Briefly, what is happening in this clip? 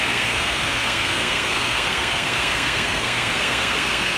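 Steady hiss from a poor recording's noise floor, with nothing else standing out.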